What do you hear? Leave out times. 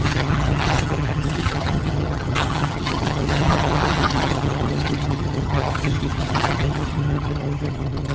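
Small boat's engine running steadily, with wind buffeting the microphone and a few short sharp knocks.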